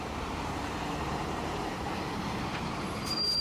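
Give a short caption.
Street traffic: car and pickup engines passing close by, several rising in pitch as they accelerate away.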